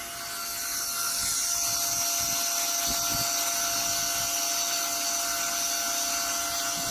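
High-speed dual cooling fan of a laser diode module running with a steady whine over an airy hiss, growing louder about one and a half seconds in.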